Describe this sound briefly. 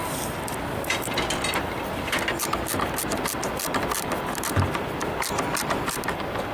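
Plastic clicks, taps and rattles as the white plastic cover of a MaxxFan roof vent is handled and pressed onto its base on a van roof.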